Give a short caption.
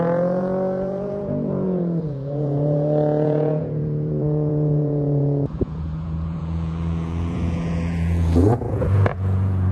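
2022 Toyota GR86's flat-four running through an aftermarket cat-back exhaust.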